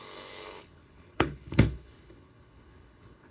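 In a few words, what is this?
hair clippers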